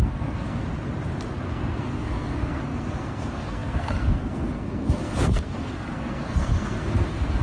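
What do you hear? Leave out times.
Wind buffeting the microphone of a hand-held camera, an uneven low rumble.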